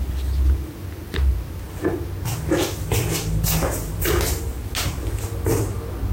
Indoor footsteps foley
Passi dentro registrati dentro casa
My footsteps recorded by samsung galaxy a51
walk, footstep, walking, step, concrete, indoor, footsteps, running, feet, steps, foley, foot